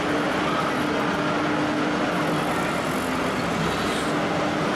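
Steady hum of a radio-controlled model machine's motor, holding one constant low tone over a dense background din.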